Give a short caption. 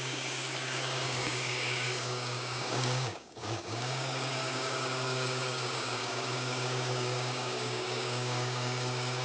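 Oster countertop blender motor running steadily as it blends a smoothie.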